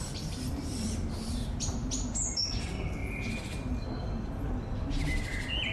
bonn altstadt, amsel - abendstimmung, mai 2003